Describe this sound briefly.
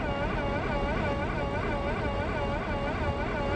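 A high warbling alert tone.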